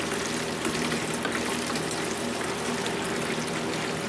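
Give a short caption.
Distilled water pouring in a steady stream from a plastic gallon jug into the narrow neck of a plastic coolant jug as it fills, measured out to dilute concentrated antifreeze.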